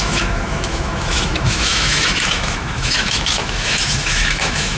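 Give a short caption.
Tissue paper crinkling and rustling as hands unfold and pull it open.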